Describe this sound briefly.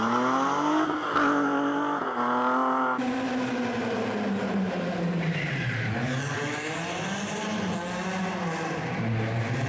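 Rally car engines revving hard and dropping back again and again as the cars slide through tight turns, with tyres skidding on the loose surface. The cars include a BMW 3 Series (E36) and an Opel Astra.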